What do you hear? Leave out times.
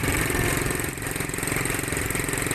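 ATV engine running as the quad bike is ridden.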